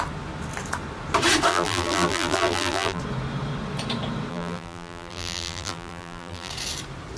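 Hook knife scooping out the bowl of a birch wood blank: a quick run of short, rasping cuts about a second in, then a few fainter scrapes later.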